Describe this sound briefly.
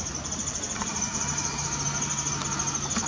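Outdoor garden ambience.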